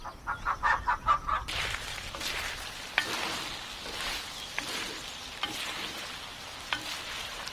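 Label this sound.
chicken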